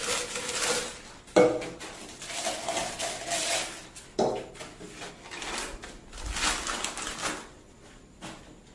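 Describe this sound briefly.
Clear plastic blender jars, lids and blade assemblies being handled and set down on a hard table: irregular knocks and clatter. Between the knocks, the plastic wrapping crinkles as the jars are unwrapped.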